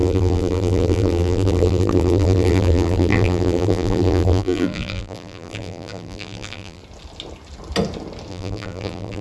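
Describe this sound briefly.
Pot of chickpea stew simmering, with quiet bubbling and crackling.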